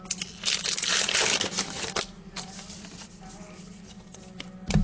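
A trading-card pack wrapper being torn open and crinkled, a rustling burst of about a second and a half, followed by faint handling and one sharp click near the end.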